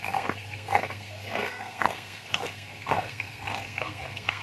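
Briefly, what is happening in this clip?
Crispy, bubbly batter-coated fried chicken crunching.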